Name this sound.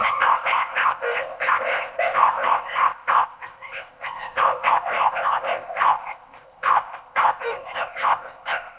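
dog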